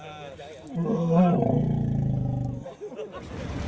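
A working Asian elephant gives one long, low call lasting nearly two seconds, starting about a second in, with faint human voices around it.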